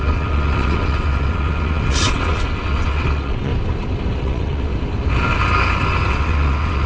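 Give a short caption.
Steady engine and road drone heard inside a Chenglong truck's cab while it cruises on a highway.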